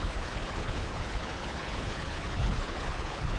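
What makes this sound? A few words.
stream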